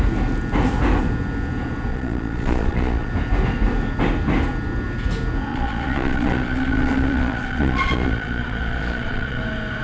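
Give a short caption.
Running sound inside a JR E217-series electric train under way: a steady low rumble of wheels on track with irregular clicks as the wheels pass rail joints.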